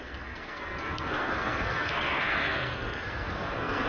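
Wind rushing over an action camera's microphone, with tyre and road noise from a bicycle being ridden along pavement. The rush swells from about half a second in.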